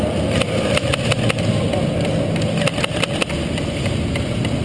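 Airsoft gunfire during a game: irregular sharp cracks of shots and BB hits, coming in clusters, over a steady low hum.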